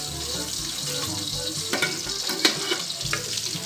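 Pork pieces frying in oil in an aluminium wok, a steady sizzle, with a few short metallic clicks as the lid is lifted off with a knife.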